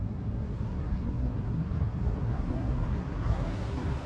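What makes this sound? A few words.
ocean surf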